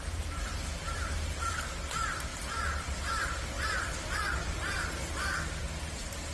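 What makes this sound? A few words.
animal call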